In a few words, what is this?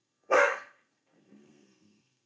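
dog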